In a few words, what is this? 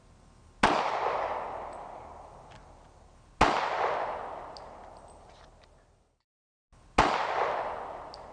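gunshot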